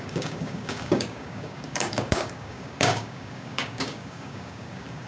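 Plastic instant-noodle packet crinkling and clicking as it is handled and set down on the stovetop, in a handful of sharp crackles, the loudest about three seconds in, over the steady hiss of a lit gas burner.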